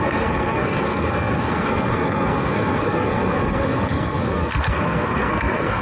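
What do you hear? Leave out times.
Roundhouse 16mm-scale Vale of Rheidol live-steam model locomotive standing in steam: a steady hiss, with a few light clicks.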